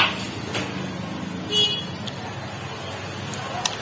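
Metal spoon and fork clinking and scraping on a plate of rice while eating, a few sharp clinks with a brief high ring near the middle, over a steady low background rumble.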